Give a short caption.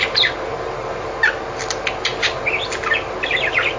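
Budgerigar mumbling: a rambling, irregular stream of soft chirps and warbles, over a steady background hum.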